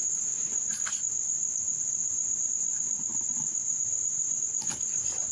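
Steady high-pitched trill of crickets, with a faint brief rustle about half a second in and a faint click about four and a half seconds in.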